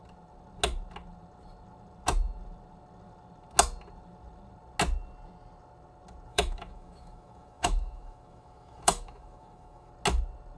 Sound effects > Other mechanisms, engines, machines
COMAv-Blue Snowball Microphone, CU Projector, Film, 8mm, Super 8, Switch, Toggle, Forward, Reverse Nicholas Judy TDC
Bell and Howell 8mm-Super 8 film projector forward-reverse switch toggling.
Blue-brand, Blue-Snowball, foley, forward, reverse